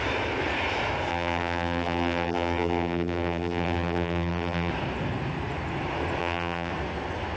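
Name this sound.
jet airliner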